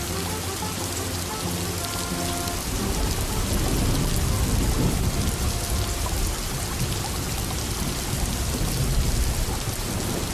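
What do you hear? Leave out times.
Steady rain pattering against windows.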